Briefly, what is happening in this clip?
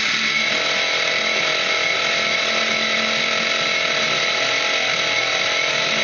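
Milling machine running with its cutter milling metal knife bolsters, a steady machine whine with several held tones over cutting noise.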